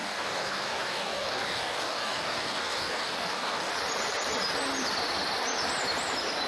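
Small mountain stream rushing steadily as it cascades over mossy boulders, with small birds chirping high in the second half.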